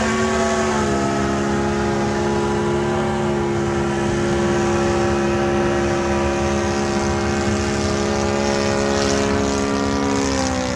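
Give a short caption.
Saito 100 four-stroke glow engine on a Phoenix Katana 61 RC model plane running in flight.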